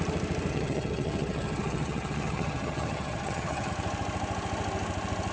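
1934 Stover MV-5 two-cylinder stationary engine running steadily, with a fast, even beat of exhaust pulses.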